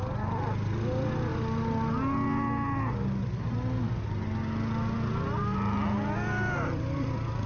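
A herd of black beef cattle mooing, many calls overlapping, some long and low, others higher and shorter, over the steady low hum of an idling engine.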